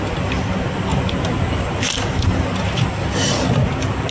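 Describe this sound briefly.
Hard drive carriers clicking into the front drive bays of an HP rack server as they are pushed home and latched.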